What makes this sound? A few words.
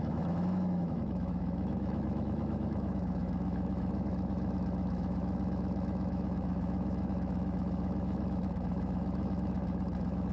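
race car engine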